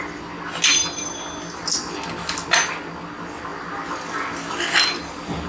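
A fluted metal pastry-cutter wheel run along the edges of stiff dough on a wooden rolling board, making about five sharp clicks and clinks spaced irregularly, one with a brief metallic ring.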